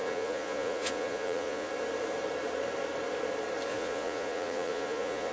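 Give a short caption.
Steady fan-like whir with a strong hum.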